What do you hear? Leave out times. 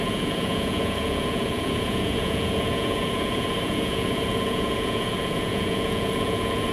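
Steady hum of heavy marine engines and shipboard machinery, with several constant tones over a low rumble.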